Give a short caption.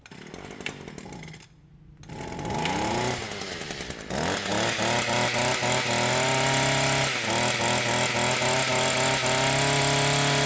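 Echo 22cc two-stroke brush cutter engine pull-started.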